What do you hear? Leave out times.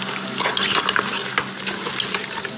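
Lamb pieces sizzling with spices in hot oil in a cooking pot, crackling with scattered sharp pops while being stirred.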